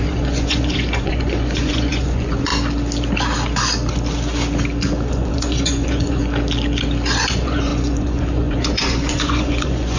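A person chewing and slurping noodles close to the microphone, with scattered wet mouth sounds and occasional clicks of a metal spoon against a ceramic bowl. A steady faint hum runs underneath.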